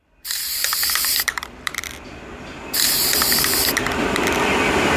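A steady high hiss with irregular sharp clicks over it. It starts about half a second in, fades for about a second midway, then returns.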